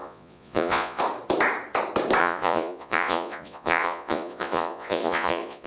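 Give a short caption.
A slow clap by a small group.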